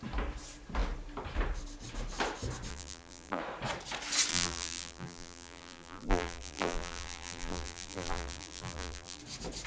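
Coloured pencil rubbing and scratching on paper in short, repeated strokes as a design is shaded in, with a longer, louder rub about four seconds in.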